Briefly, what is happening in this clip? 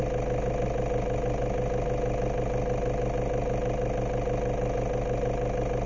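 A vehicle engine running at a steady low speed, with an even hum that does not rise or fall.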